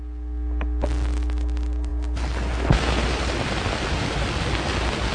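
Surface noise from the run-in of a 1928 Victor shellac record: a faint low hum, then crackle from about a second in, turning to a steady hiss with one sharp loud click. Charango and guitar notes begin near the end.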